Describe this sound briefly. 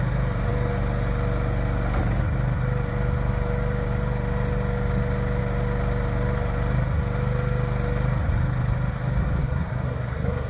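Miva VA13C mini crawler excavator running steadily while its boom, arm and bucket are worked, the engine note joined by a constant whine.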